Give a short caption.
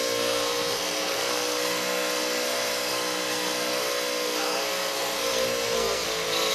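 Electric drill boring holes into a ceramic-tiled wall for the mounting bolts, its motor running steadily under load.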